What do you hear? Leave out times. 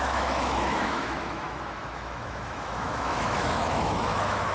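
Two cars pass by one after the other on the road, tyre and engine noise swelling and fading each time.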